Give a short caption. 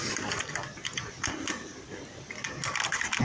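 IMI Desert Eagle pistol being handled to clear a jam: scattered light metallic clicks and rattles of its parts.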